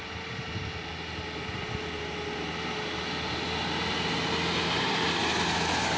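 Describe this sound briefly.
Diesel truck engines labouring up a steep climb.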